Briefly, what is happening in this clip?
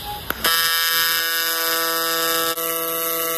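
AC TIG welding arc on aluminum from a Miller Dynasty 280 running at 165 Hz AC frequency with amps maxed.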